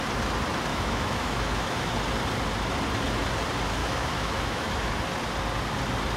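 Steady low rumble and hiss of distant vehicles, with a faint steady hum through the middle.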